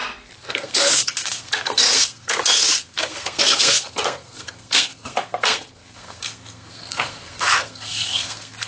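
Short bursts of a cordless drill backing out screws, among irregular clatter and knocks of wooden parts being handled as a shop-built router lathe jig is dismantled.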